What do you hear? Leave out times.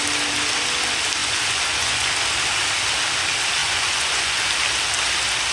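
Steady rain falling, from a rain-and-piano background track.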